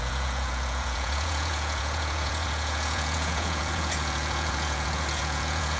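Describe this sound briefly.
Heavy diesel engine of an SMW-21 forestry machine running hard.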